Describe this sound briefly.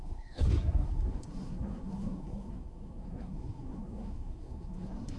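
Inside a JR West 221 series electric train.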